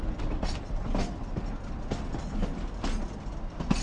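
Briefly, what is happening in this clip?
Narrow-gauge steam train running, its wheels rumbling and clicking over the rail joints.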